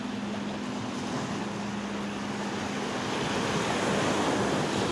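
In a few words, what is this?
ocean waves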